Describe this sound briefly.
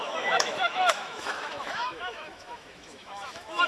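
Footballers shouting and calling to each other on the pitch, with sharp thuds of the ball being kicked.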